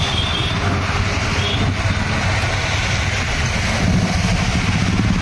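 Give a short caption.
Motor vehicle engine running steadily at low road speed, a low rumble with road and wind noise.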